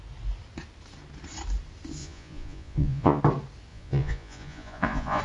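Books handled and slid across a wooden tabletop: faint rubbing and scraping of covers on wood, with a few short scuffs in the second half and a longer stretch of handling near the end.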